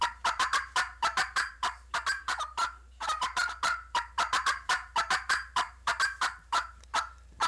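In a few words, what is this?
turkey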